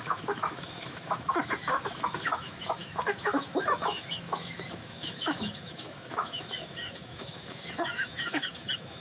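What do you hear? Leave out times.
A flock of hens and roosters clucking in many short calls as they peck at scattered grain.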